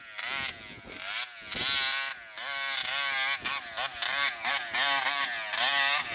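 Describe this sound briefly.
RCMAX 80cc two-stroke gas engine of a 1/5-scale RC monster truck revving up and down over and over, its pitch rising and falling with each burst of throttle as the truck drives. The engine is still on its first tank of fuel, being broken in.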